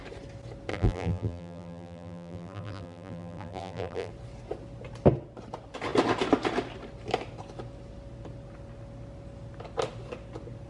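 Creamer poured from a carton into a glass of iced coffee, with cartons knocked down on a stone countertop several times. A faint steady hum runs underneath.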